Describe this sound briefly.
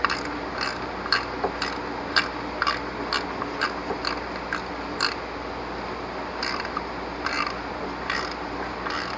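Hand ratchet with a 10 mm socket clicking in short, uneven runs as the bolts of the serpentine belt guard are worked loose.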